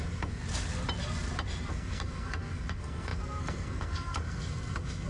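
Meat cleaver chopping cooked pork on a thick round wooden chopping block: about a dozen sharp knocks, roughly two a second, somewhat uneven.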